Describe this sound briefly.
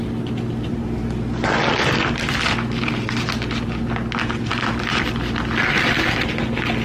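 Hands packing dark brown sugar onto a raw corned beef.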